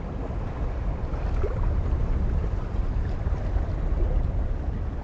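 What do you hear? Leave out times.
Sea ambience of a boat under way: water rushing and splashing with a deep rumble and small scattered splashes, slowly fading out.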